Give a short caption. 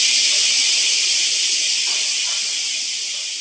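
Dense chorus of summer cicadas.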